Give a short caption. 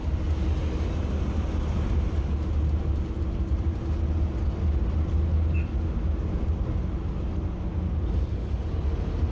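Steady low drone of a coach bus's engine and tyre noise, heard from inside the cabin while cruising on a highway.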